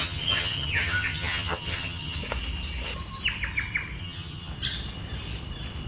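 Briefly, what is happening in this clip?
Tropical forest ambience.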